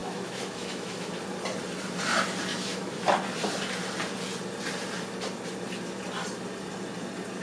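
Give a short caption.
Eggs and tomatoes cooking under the lid of a frying pan, a steady soft sizzle and bubble as they steam.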